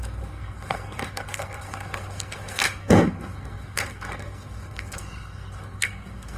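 Street hockey stick knocking and clicking on an asphalt driveway. Light taps run throughout, with two sharp knocks about two and a half seconds in, the second one loud with a low thud, then a couple of single clicks.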